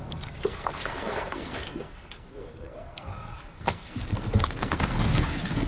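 Canadian canoe moving through flooded scrub: water sloshing and splashing around the paddle and hull, with twigs and branches scraping and clicking against the boat. It grows louder from about halfway as paddling picks up, with a short rising squeak just before.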